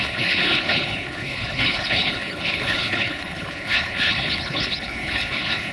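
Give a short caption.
Duewag class 628 diesel multiple unit rolling slowly over points and rail joints, its wheels clacking irregularly, with a steady faint hum underneath.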